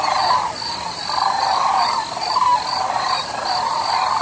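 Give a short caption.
A dense chorus of many animals calling at once, rising and falling without a break. Above it runs a steady, evenly pulsing high-pitched trill.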